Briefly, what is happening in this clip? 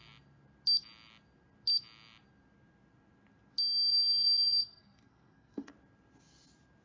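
mPower MUNI 4-gas monitor's shutdown countdown.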